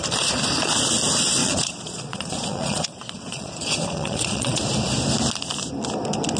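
A paper airplane being folded in half and creased by hand: paper crinkling and rustling with small crackles, loudest in the first two seconds.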